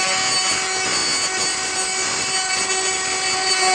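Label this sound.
rotary tool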